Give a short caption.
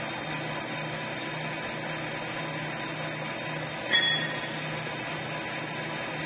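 Metalworking lathe running: a steady motor and gearbox hum with a low drone that pulses evenly.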